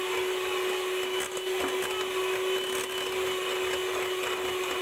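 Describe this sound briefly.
Electric hand mixer running steadily, its beaters whipping heavy cream with condensed milk in a bowl.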